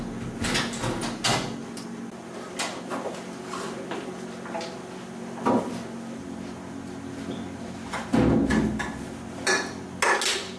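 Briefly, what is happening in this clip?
Scattered knocks, clicks and thumps of a door and of handling in a small room.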